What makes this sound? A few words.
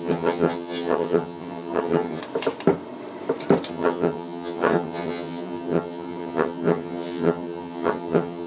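mixing bowl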